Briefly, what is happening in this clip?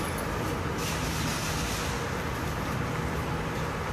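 Inside a Singapore MRT train.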